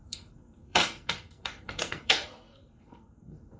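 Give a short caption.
Sharp metallic clicks and clanks as metal rotisserie bracket parts and bolt hardware are handled and knocked together.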